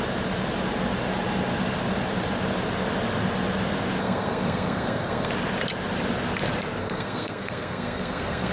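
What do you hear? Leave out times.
Steady mechanical hum over a constant background noise.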